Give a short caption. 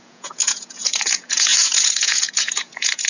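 Foil trading-card pack wrapper being torn open and crinkled by hand.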